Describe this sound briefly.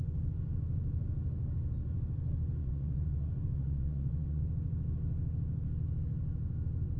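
Steady low rumble of a moving vehicle's engine and road noise while driving.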